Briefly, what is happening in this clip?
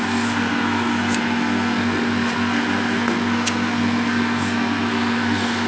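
Steady hum of an extraction fan while a carbon-fibre electropolishing brush is worked over a stainless steel weld.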